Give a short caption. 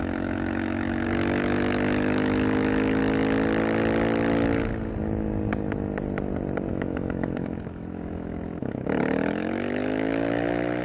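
Honda XR650R supermoto's single-cylinder four-stroke engine under way: steady at low revs.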